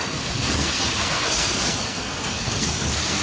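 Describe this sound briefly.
Bottling-plant machinery running steadily.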